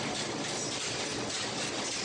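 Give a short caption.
Continual rapid metallic clicking and rattling, like a hand chain hoist's chain running through its block as a heavy blower is raised, over a steady low mechanical hum.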